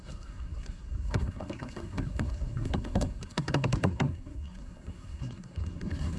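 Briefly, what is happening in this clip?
Kayak paddling and handling sounds: a paddle dipping and splashing in the water, with scattered knocks against the plastic hull, over a low wind rumble on the microphone.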